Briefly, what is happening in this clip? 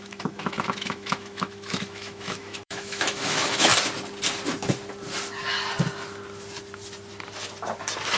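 Pages of a large old paper ledger being turned and the heavy book handled: irregular bursts of paper rustling and soft knocks over a steady low hum.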